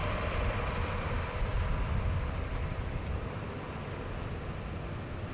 Wasted Sound from the head of the KNSM.
Noord-Holland, Nederland, 4 December, ~13:00